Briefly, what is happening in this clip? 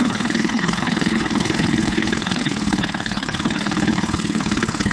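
1937 Sears Waterwitch 2.5 hp single-cylinder two-stroke outboard motor running steadily in a test barrel, its propeller churning and splashing the water.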